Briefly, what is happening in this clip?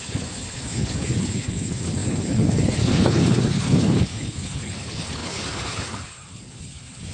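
Wind buffeting the microphone in uneven gusts, a low rumbling noise.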